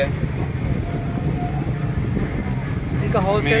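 Steady low rumble of street traffic and busy outdoor market noise, with a man's voice starting up again near the end.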